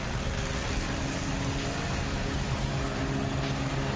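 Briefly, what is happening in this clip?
Gravely zero-turn riding mower's engine running steadily under load while mowing, a constant hum.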